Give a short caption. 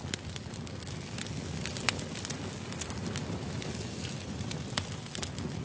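Wood fire of split logs burning in a metal fire pit.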